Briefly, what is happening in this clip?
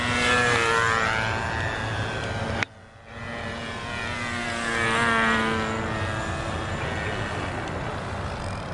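Model biplane's small engine and propeller running at a steady high pitch.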